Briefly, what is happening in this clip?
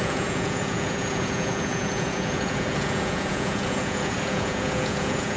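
Nissan Diesel Space Arrow RA coach's inline-six turbodiesel running steadily at cruising speed, heard inside the cabin with tyre and road noise, under a high turbocharger whistle that wavers gently up and down.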